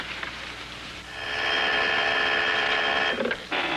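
A telephone ringing once: a single steady, buzzing ring about two seconds long that swells in a second in and stops suddenly.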